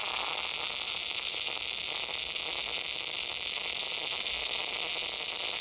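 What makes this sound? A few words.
welding arc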